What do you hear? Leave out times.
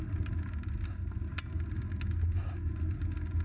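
Steady low rumble of road vibration and wind from a moving bicycle, picked up through a seat-post-mounted action camera, with scattered light clicks and rattles throughout.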